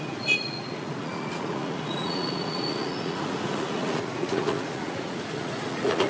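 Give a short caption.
Street traffic noise: a steady rumble of passing motorbikes and cars.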